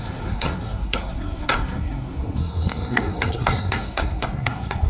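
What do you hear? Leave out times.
Small steel trowel tapping on the sand surface of a diorama base, sharp taps.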